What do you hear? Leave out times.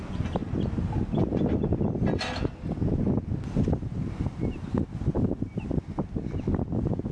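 Gusty wind buffeting the microphone: a loud, uneven rumble that rises and falls.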